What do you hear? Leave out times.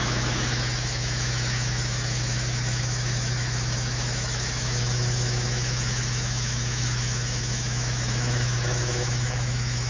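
Pressure washer running steadily: a constant low hum from its motor and pump under the hiss of the high-pressure water jet striking concrete.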